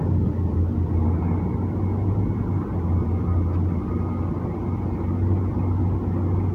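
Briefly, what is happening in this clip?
Boom truck's diesel engine running steadily as a low, even hum while it powers the crane's hydraulics through a lift.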